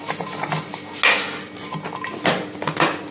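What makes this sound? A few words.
food chopper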